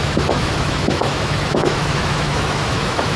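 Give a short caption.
Slow footsteps on a hard path.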